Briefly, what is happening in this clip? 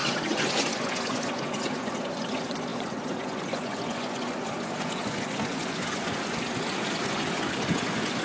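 Paddy water pouring steadily over the pressed-down plate of an improved paddy water gate and running out through its drain pipe: the paddy being drained.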